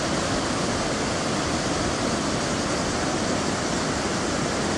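River water rushing steadily over a low rocky weir and small rapids, a loud even wash of noise.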